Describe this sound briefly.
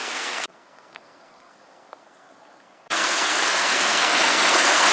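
Rushing mountain creek, white water pouring over rocks in a steady hiss.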